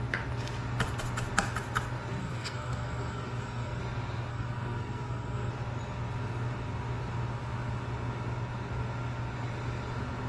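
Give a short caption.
Steady low room hum.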